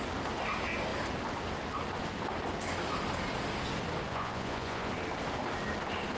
埔里鎮桃米里, Nantou County - Rainy Day
Rainy Day, Insect sounds, Frog calls
Zoom H2n MS+XY